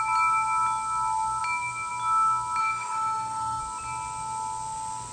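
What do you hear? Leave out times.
Wind chimes ringing: a handful of bell-like notes struck one after another, each ringing on and overlapping the others.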